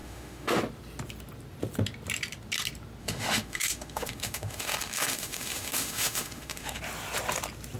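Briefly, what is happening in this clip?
Hands opening a white cardboard trading-card box: irregular tearing, crinkling and scraping of the box's seal and packaging.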